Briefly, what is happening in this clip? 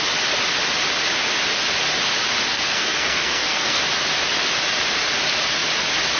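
Waterfall in full flow, its falling water making a steady rushing hiss.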